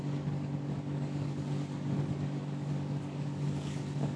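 Steady low hum with two held tones and a faint hiss, unchanging throughout.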